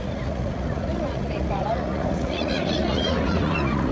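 Steady low rumble of jet aircraft flying an air-show display, with a crowd of spectators talking and calling out over it from about halfway through.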